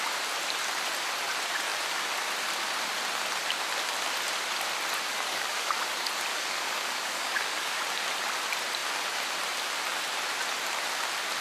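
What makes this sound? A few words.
rain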